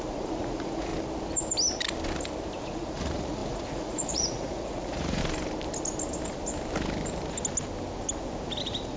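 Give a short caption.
Small songbirds calling.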